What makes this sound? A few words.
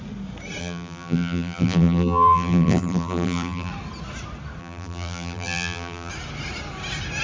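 street ambience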